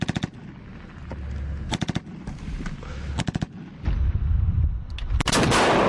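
Three short bursts of automatic rifle fire, each a quick run of shots, a second or two apart. A much louder single blast follows near the end: the launch of a shoulder-fired anti-tank weapon.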